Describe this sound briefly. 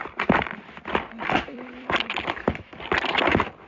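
Toy packaging being handled and pulled open: irregular crinkling and crackling with sharp knocks and scrapes.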